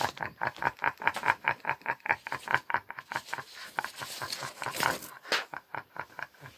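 A man's long, theatrical villain's laugh: rapid "ha-ha" pulses at about five a second, a breathy stretch near the end, then dying away.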